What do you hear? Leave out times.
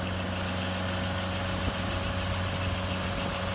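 Gladiator M12 swing-blade sawmill running: its engine hums steadily while the large circular blade saws through a log.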